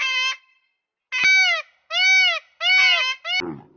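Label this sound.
peacock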